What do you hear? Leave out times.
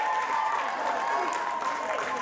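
Spectators in the stands cheering and yelling with scattered clapping, many voices overlapping, as the batter reaches third on a triple.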